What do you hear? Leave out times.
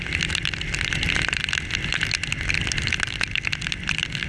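Heavy rain pelting the rider-mounted camera on a moving motorcycle, a dense, steady patter of drop hits.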